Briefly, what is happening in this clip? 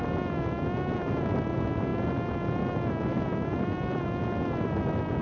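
Parrot Disco fixed-wing drone's electric motor and pusher propeller whining in flight, its pitch wavering up and down as the throttle changes, over wind rushing on the microphone.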